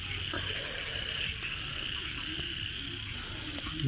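A chorus of night insects in a field: a steady high hiss with a regular high chirp about three times a second, which stops a little after three seconds in. A few faint clicks, and a voice begins just before the end.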